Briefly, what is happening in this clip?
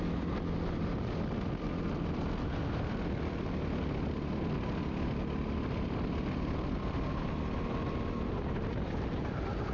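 Go-kart engine heard from the driver's seat, running under power down a straight.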